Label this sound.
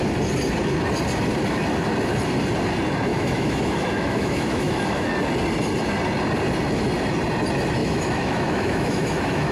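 freight train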